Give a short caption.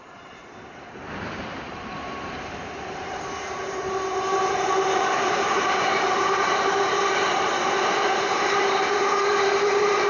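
A Class 350 Desiro electric multiple unit passing at line speed: the rush of its wheels on the rails under a steady electric whine, growing louder as it nears and passes.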